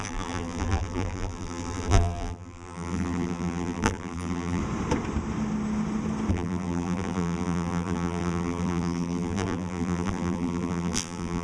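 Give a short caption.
Rear-load garbage truck's engine running steadily under load while its hydraulic cart tippers lift and empty wheeled carts into the hopper.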